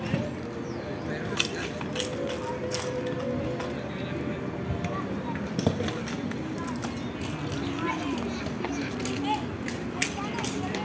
Soundscapes > Urban
Calisthenics park ambience in Almassora
Background sounds from a playground in Almazora Castellón, where we can hear the sounds of children playing and cars passing on the roads. Recorded on October 17, 2025.